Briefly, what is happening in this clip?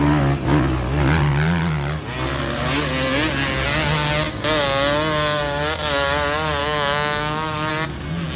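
Enduro dirt bike engines revving hard under load, their pitch rising and falling rapidly with the throttle.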